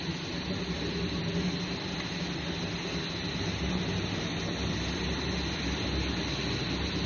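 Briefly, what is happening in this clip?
Network-cable production line running, with its 305 m coiling machine winding twisted-pair LAN cable onto a reel. A steady machine hum with a thin high whine.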